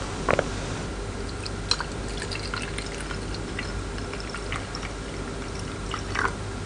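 Liquid poured from a glass pitcher into a glass mug, faint dripping and splashing, with a few light knocks.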